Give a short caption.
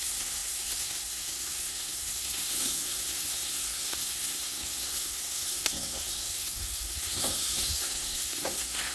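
Eel fillets sizzling on a charcoal grill, a steady hiss with a few light clicks of metal tongs and scissors against the grate.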